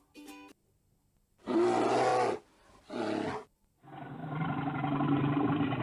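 A bear roaring: two short roars, then a longer growling roar of about three seconds.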